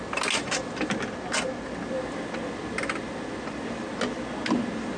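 Scattered clicks and knocks from the Perpetuum Ebner 99V record changer's tonearm and changer mechanism as the arm is moved to the end of the record and returns to its rest, the loudest click about half a second in.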